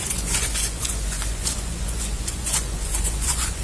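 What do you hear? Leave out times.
Slime being squeezed and kneaded in the hands, giving faint, irregular clicks, crackles and little pops.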